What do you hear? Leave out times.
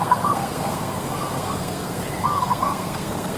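Spotted doves cooing.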